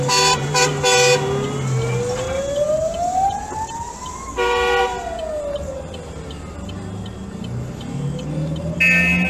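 Fire engine's siren wailing, slowly rising and falling in pitch, with horn blasts over it: a quick series of short honks in the first second and a half, another about halfway, and a higher one near the end. Engine hum underneath.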